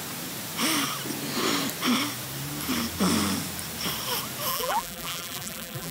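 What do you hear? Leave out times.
A sleeping newborn's faint, irregular breathing, with little grunts and a few rising squeaks on the breaths.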